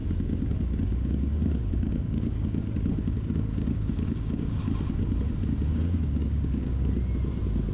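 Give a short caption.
BMW E30 rally car's engine idling with a steady low rumble while the car creeps forward at walking pace, with no revving.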